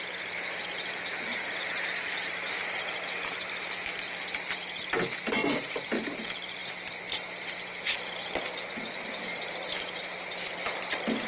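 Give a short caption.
Steady chorus of crickets chirping.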